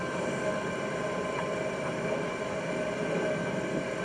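Profisher E 12-volt electric net hauler running steadily just after being switched on, its motor and turning net drum giving an even hum with a thin, steady whine.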